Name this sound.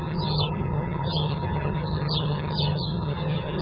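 bird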